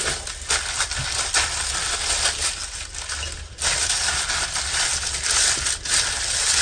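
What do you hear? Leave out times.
Thin plastic packaging crinkling and rustling as it is handled and unfolded.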